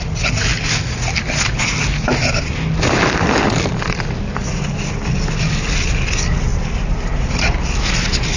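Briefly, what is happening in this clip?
Irregular crinkling and rustling of a clear plastic glove as the hand presses and handles potting soil in a terracotta pot.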